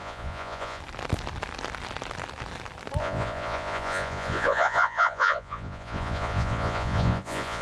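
Steady rushing noise of wind on the microphone of a handheld camera. About four seconds in, a person lets out a short, high, broken yell lasting about a second.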